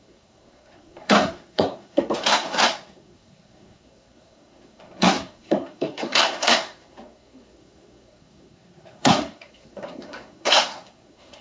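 A Nerf Fortnite SP-L Ridley spring blaster being fired and re-primed three times, about four seconds apart. Each round is a sharp snap followed by a quick run of plastic clacks from the priming handle.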